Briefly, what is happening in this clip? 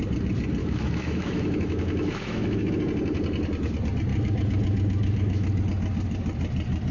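Ford Gen 1 Coyote 5.0 L V8 running steadily just after its first test start.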